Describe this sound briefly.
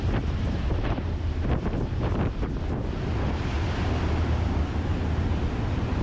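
Wind buffeting the microphone over a loud, steady rush like sea water, with a deep rumble underneath.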